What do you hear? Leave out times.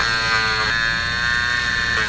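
Dremel rotary tool motor whining as it spins a small white plastic part in its collet. A hand-held blade is pressed against the spinning plastic to turn it down, and the motor's pitch sags and recovers under the cut.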